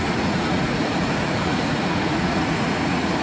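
MAPP gas hand torch burning with a steady, even hiss as its flame heats a copper line joint for soft soldering.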